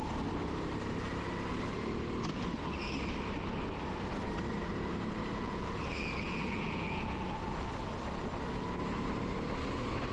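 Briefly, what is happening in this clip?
A 270cc single-cylinder four-stroke rental kart engine running hard through a lap, its pitch rising and falling as the throttle opens on the straights and eases through the corners.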